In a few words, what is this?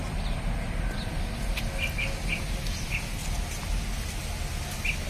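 animal chirp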